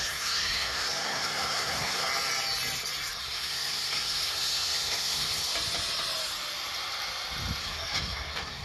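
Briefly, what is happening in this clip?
Angle grinder cutting through steel exhaust pipe in two long runs, each ending as the disc winds down with a falling whine; between them, scattered knocks and clinks of the pipes being handled.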